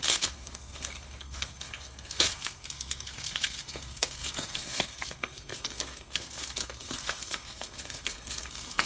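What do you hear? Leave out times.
Plastic mailer bag and paper packing crinkling and rustling as they are handled and pulled from around a stuffed teddy bear.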